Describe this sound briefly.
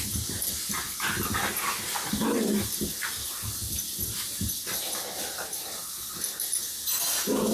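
Three small dogs play-wrestling, scuffling against each other and making short dog noises.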